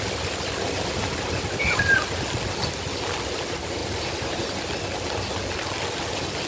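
Steady hiss of water, with a brief high chirp about one and a half seconds in.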